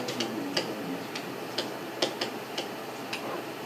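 A pen stylus clicking and tapping lightly against its writing surface as a word is handwritten: about a dozen faint, irregularly spaced ticks.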